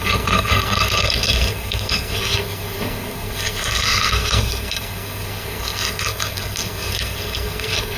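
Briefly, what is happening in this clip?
Knife filleting a horse mackerel into three pieces on a cutting board: faint, irregular scraping strokes of the blade through the flesh, with scattered sharp taps of the knife against the board.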